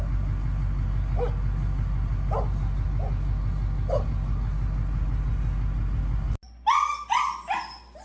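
A dog barking faintly every second or so over a loud steady low rumble. After a sudden cut, a husky puppy gives four quick yelps, each falling in pitch, about six and a half seconds in.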